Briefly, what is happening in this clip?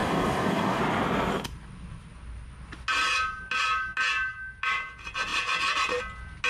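Oxy-acetylene cutting torch hissing steadily as it washes a broken bolt out of a steel casting, growing louder and brighter in several spells as the cutting oxygen is blown.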